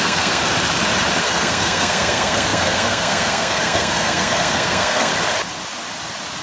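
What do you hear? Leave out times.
Stream water rushing and splashing over rocks at a small waterfall: a steady hiss of white water.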